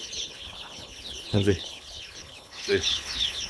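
Many small birds chirping and peeping together in a dense, continuous high chatter, with a couple of short voiced sounds over it.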